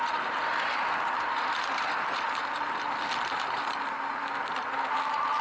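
Riding noise picked up by a bicycle-mounted camera: a steady rush of wind and tyre noise with a thin steady whine underneath, and frequent small clicks and rattles as the bike and mount jolt over the path.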